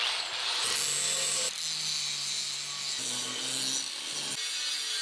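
Angle grinder with an abrasive disc grinding down a stick-weld bead on a steel tube. The hiss of the disc on metal runs steadily over the motor's hum, whose pitch shifts a few times.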